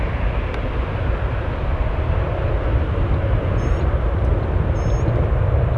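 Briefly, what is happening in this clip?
Jet airliner engine noise.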